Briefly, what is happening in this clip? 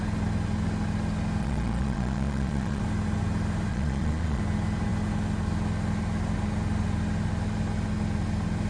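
Helicopter in flight: the steady, loud drone of engine and rotor.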